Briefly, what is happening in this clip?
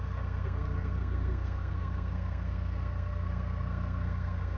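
An engine running steadily at idle, a constant low hum with steady higher tones over it.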